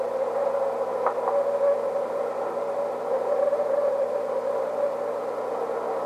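Recording of a purported sasquatch call: one long, drawn-out call held at a fairly steady pitch and wavering slightly, over a steady hiss, with a faint click about a second in.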